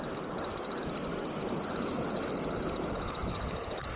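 Wind buffeting the microphone over the rush of surf, with a fast, even, high-pitched ticking that stops with a single sharp click about four seconds in.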